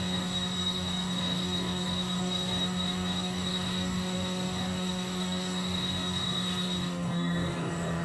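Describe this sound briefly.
Electric motor and propeller of an Avios Grand Tundra RC floatplane in flight, heard from the plane's onboard camera as a loud, steady whine.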